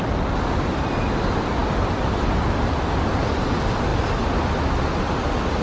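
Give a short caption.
Downtown city traffic heard from a rooftop: a steady, even wash of distant vehicles.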